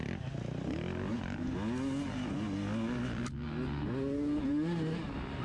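Dirt bike engine revving up and down as the rider works the throttle, its pitch rising and falling every second or so, with a single sharp knock about three and a half seconds in.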